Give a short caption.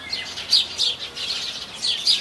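Busy road traffic.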